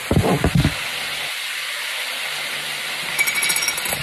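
A cluster of quick, loud knocks about half a second in, then a brief clinking rattle near the end, over the steady sizzle of meat and onions frying in the pan.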